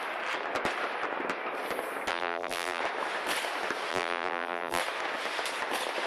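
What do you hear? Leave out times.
Fireworks and firecrackers going off all across a town at once: a dense, unbroken crackling with many sharper bangs.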